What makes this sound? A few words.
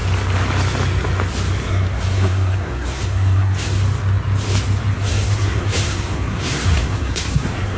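footsteps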